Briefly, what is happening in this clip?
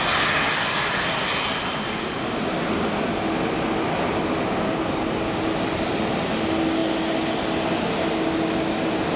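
Jet engines of a taxiing Boeing 787 airliner running at low taxi power.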